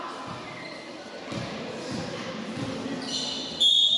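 A referee's whistle blown with a steady high tone near the end, the loudest sound here, over players' voices echoing in a large gym hall. A single thud comes about a third of the way in.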